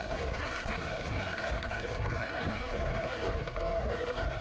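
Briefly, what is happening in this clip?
Hand-cranked ice auger drilling through lake ice: after a couple of knocks.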